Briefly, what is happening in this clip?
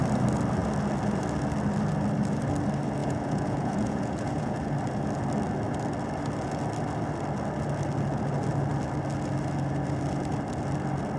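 2017 Camaro SS 1LE's 6.2-litre V8 heard from inside the cabin, pulling in fourth gear with its pitch rising.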